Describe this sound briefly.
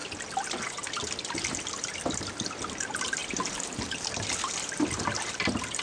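Steady trickling, water-like background noise, dotted with small clicks and rustles as bare pear branches are handled.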